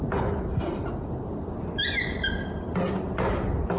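A few sharp knocks and clatters, with a brief high squeaky call from a small animal a little past halfway.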